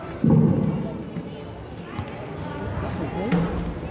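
Background chatter of many children in a gym hall, with one loud, low thud about half a second in.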